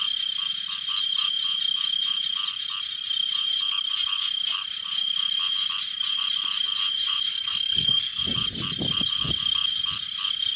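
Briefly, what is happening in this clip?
A steady, high-pitched chorus of frogs calling, with a fast pulsing trill.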